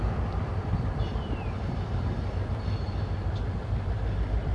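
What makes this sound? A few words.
diesel locomotive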